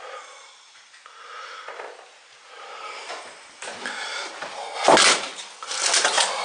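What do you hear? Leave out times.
Footsteps and scuffing of people walking through an empty room.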